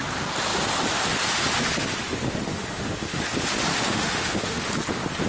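Wind buffeting the microphone over small waves washing at the water's edge; the hiss of the wash swells twice.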